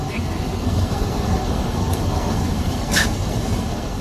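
Steady low rumble of road and engine noise inside a moving car's cabin, with one short hiss about three seconds in.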